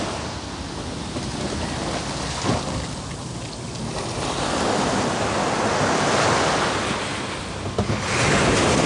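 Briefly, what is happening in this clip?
Sea surf washing onto a beach.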